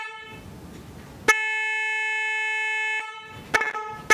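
Single electric snail horn sounding in blasts with a steady, bright tone. One blast ends just at the start, a long blast of nearly two seconds starts about one and a half seconds in, then come two short taps and another held blast near the end.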